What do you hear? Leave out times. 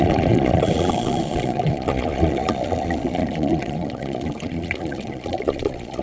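Scuba breathing heard underwater.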